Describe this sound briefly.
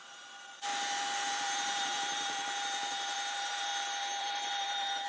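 CH-47 Chinook helicopter's twin turboshaft engines and tandem rotors running steadily in flight: a held whining tone over a rushing noise, heard from inside the cabin over the open floor hatch.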